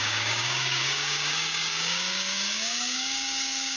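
RaceStar 2205 2300 KV brushless racing-quad motor spinning a 3D-printed 5-inch three-blade propeller on a thrust test stand. It is throttled up: a whine that climbs in pitch over about three seconds and then holds steady, over a loud rush of air from the propeller.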